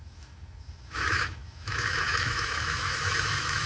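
Handheld milk frother whirring as its whisk churns a glass of coffee: a short burst about half a second in, then running steadily from about one and a half seconds in.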